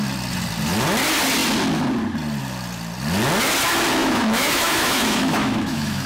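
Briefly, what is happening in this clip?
Porsche 997 GT3 RS flat-six, breathing through a de-catted header and a valved catback exhaust, revved repeatedly with the car standing still.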